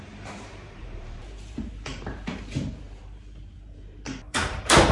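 A few light knocks and handling noises over a low steady hum, then a loud sharp thump like a door shutting about five seconds in.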